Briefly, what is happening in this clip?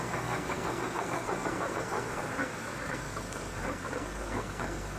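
BMW X3 F25 drivetrain running in gear on a lift with the wheels spinning.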